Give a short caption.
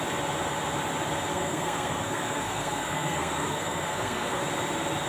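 Steady mechanical drone with several constant whining tones over an even rush of noise, as from a running machine.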